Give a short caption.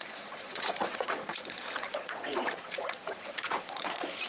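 Small waves lapping and slapping irregularly against the hull of a drifting fishing boat, with now and then a sharper knock.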